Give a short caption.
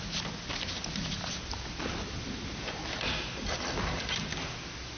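Papers and a book being handled on a wooden lectern: scattered rustles of paper with small taps and knocks.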